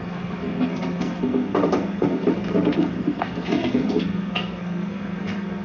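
Chunks of bar soap tumbling from a metal bowl into a soap machine's metal hopper, a quick run of knocks and clatter in the middle, over a steady low hum.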